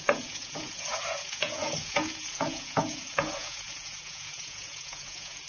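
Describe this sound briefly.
Diced onions sizzling in hot oil in a frying pan as they are sautéed to soften, stirred with a wooden spatula that knocks and scrapes against the pan in many short irregular clicks.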